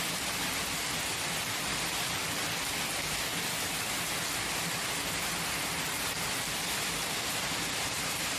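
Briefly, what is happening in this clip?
Steady rain falling, an even hiss with no pauses or changes.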